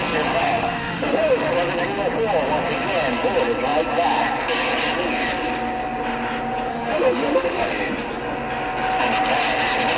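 CB radio receiver playing garbled, overlapping distant voices coming in on skip, with warbling whistles over a steady hiss. A steady tone sets in about halfway through.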